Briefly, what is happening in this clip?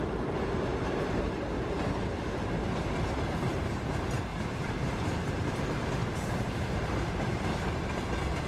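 Freight train rolling past at close range.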